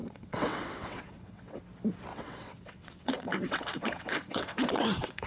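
Rustling and handling noise of a phone moving against bedding and a pillow, a run of crackles and scuffs, with a breathy exhale early on and a short vocal sound about five seconds in.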